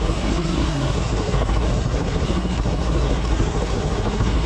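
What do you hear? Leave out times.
Helicopter engine and rotor noise, loud and steady, with a strong low drone and no change in pitch or level.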